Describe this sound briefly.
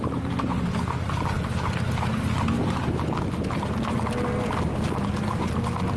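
Horses' hooves clip-clopping on an asphalt road as a group of riders walks along, the ridden horse's steps closest.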